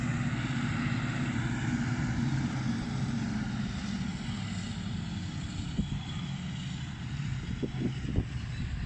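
Diesel engines of a self-propelled forage harvester and a tractor running steadily while lifting grass for silage, a heavy drone that eases slightly as the tractor and trailer pull away. A few short low knocks come in the last few seconds.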